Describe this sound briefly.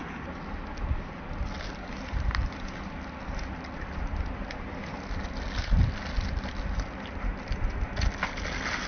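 Plastic bag and aluminium-foil food wrapper crinkling and rustling in the hands as takeaway food is unwrapped.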